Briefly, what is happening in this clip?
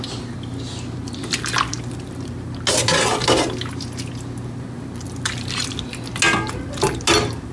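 A metal ladle clinks irregularly against a wok and a stainless steel pot as chicken pieces are scooped out of broth, with broth dripping.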